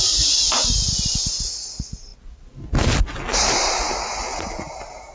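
A woman breathing through one nostril at a time while the other is held shut: a steady breath of about two seconds, a short louder burst about three seconds in, then a second long breath that fades away.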